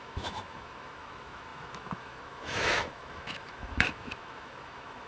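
Scratching of a metal fork against a plastic takeout container as spaghetti is dished out: a few sharp clicks and light ticks, with one longer scrape about three seconds in.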